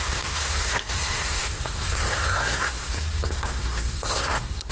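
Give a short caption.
Sauce and chopped aromatics sizzling in a hot steel wok as they are stir-fried, the sizzle slowly dying down.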